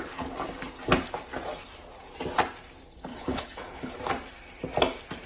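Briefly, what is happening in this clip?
A spoon stirring a thick batch of homemade dog food of ground turkey, rice and vegetables in a mixing bowl. The spoon clicks and knocks against the bowl at an irregular pace.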